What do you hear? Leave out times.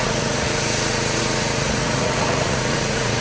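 Gas pressure washer's small Honda engine running steadily, with the hiss of the wand's wide fan spray hitting patio-chair sling fabric.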